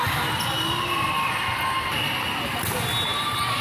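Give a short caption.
Volleyball hall din echoing in a large indoor space: many players and spectators calling out and chattering over one another, with a few sharp ball strikes standing out.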